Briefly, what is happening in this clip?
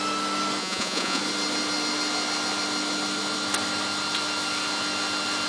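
Samsung WF8804RPA front-loading washing machine in its final interim spin, its 800 rpm spin speeding up: a motor whine rising slowly in pitch over a steady hum and getting louder.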